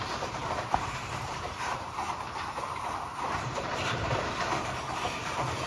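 Freight train of tank cars rolling across a steel truss bridge: a steady rumble of wheels on rail, with scattered clicks and clanks, one sharp one about half a second in.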